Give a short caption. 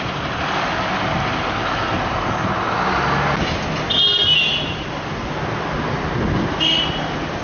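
Busy city street traffic: engines and tyres passing steadily, with a few short vehicle horn toots.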